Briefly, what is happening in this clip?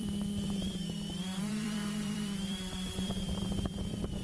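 An FPV drone's motors and propellers running, heard from the on-board camera.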